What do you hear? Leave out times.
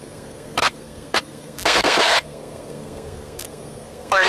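Cessna 150 cockpit intercom audio.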